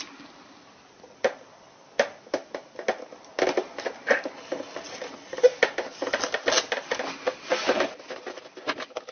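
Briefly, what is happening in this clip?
Handling noise from hands working on a foam flying wing: scattered clicks, taps and crinkling of its clear-taped surface.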